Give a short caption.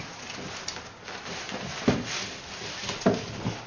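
Long cardboard boxes being handled, an inner box sliding out of an outer one with a run of scraping and rustling cardboard and many short knocks.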